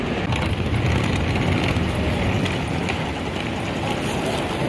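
City street ambience: a steady hum of road traffic, with a few scattered light clicks and knocks.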